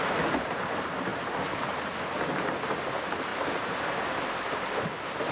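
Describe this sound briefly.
Tour boat's hull pushing through dense brash ice: a loud, steady crackling rush of ice and water along the hull.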